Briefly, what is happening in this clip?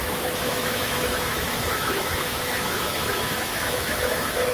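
Steady industrial roar of thermal power plant machinery around the boiler burners: a constant noise with a steady hum running through it.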